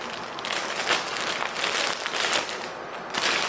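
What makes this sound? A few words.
plastic bag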